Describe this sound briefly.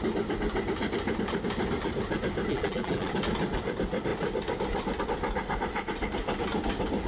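Caprotti valve-gear BR Standard Class 5 4-6-0 steam locomotive working hard with a train of coaches: a loud, crisp, rapid exhaust beat, with the rattle of the coaches behind.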